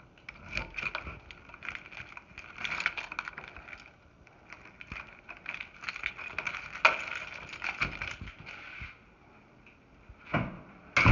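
A key rattling and clicking in a door lever-handle lock cylinder, with the latch and handle giving irregular metallic clicks. Sharper knocks come about seven and eleven seconds in. The lock is being worked with a key because it does not lock from the inside.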